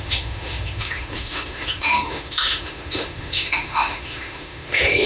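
Metal spoons and chopsticks clinking against ceramic soup bowls during a meal: a few sharp clicks, some with a short ring, then a longer, louder eating sound about four and a half seconds in.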